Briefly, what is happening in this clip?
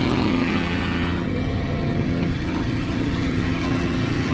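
2013 Suzuki RM-Z450 supermoto's 450 cc single-cylinder four-stroke engine ridden hard, heard from a microphone on the rider's helmet. The engine note climbs through the revs and drops back again and again, at each gear change or throttle roll-off.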